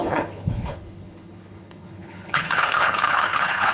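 Roasted peanuts sliding off a griddle into a steel plate: a dense rattling patter that starts about two and a half seconds in and lasts about a second and a half.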